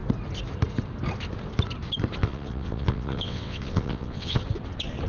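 Basketball dribbled on an outdoor court, bouncing about twice a second.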